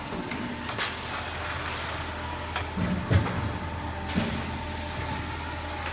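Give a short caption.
Cooling-tower fill forming machine running, a steady machine hum with a faint whine.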